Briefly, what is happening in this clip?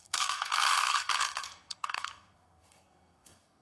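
Dry kibble poured by hand into a plastic pet bowl.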